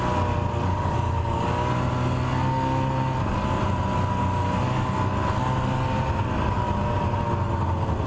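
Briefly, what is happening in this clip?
1989 Ski-Doo Formula Plus snowmobile's two-stroke engine running under way on a trail.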